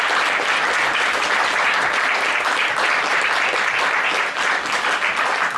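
Audience applauding, a dense, steady patter of many hands clapping that begins to thin out near the end.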